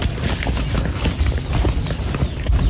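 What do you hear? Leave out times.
Footsteps of several people walking on a dirt path, with scattered light scuffs and clicks and a few low thumps.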